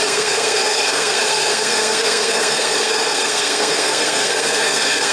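Large woodworking bandsaw running steadily at speed, blade not yet in the wood.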